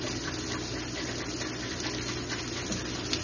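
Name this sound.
frying food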